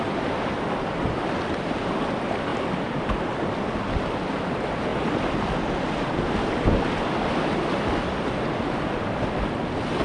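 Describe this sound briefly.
Whitewater rapid rushing steadily close around a kayak, with wind buffeting the microphone and a couple of brief louder peaks.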